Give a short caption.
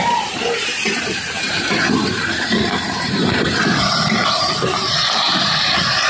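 Steel spatula scraping and stirring around a metal kadhai in short, irregular strokes, with masala paste, onions and tomatoes sizzling in the hot oil.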